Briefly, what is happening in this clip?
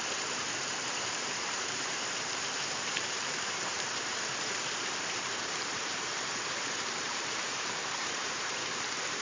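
Small brook running over stones and a fallen branch: a steady, even rush of water.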